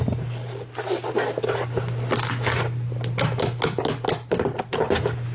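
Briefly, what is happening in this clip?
Thick, glossy white slime squeezed and pinched between fingers, giving rapid runs of sharp crackling pops and clicks.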